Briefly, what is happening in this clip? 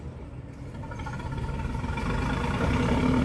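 Small Plymouth switcher locomotive's engine running as it pulls onto a turntable, with a couple of sharp metallic clanks.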